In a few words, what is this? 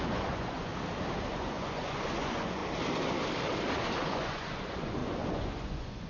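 waves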